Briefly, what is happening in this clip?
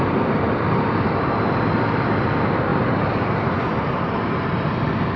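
Steady rushing travel noise from inside a moving vehicle.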